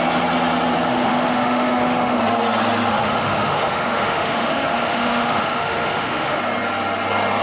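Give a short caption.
Royal Commercial 18-inch upright vacuum cleaner running steadily as it is pushed over scattered junk on carpet.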